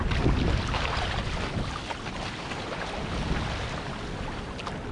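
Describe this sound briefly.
Choppy waves splashing around a sea kayak as it is paddled through open water, with wind on the microphone.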